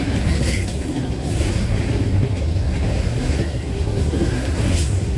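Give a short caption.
A CP/CPKC freight train rolling past at speed: a steady low rumble of cars on the rails with the regular clickety-clack of wheels over rail joints.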